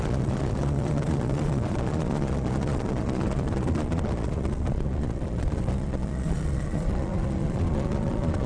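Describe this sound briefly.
Onboard sound of a VITA race car's Toyota 1.5-litre four-cylinder engine held at high revs at racing speed, its pitch slowly climbing as it pulls.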